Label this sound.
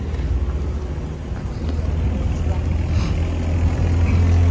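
armoured car engine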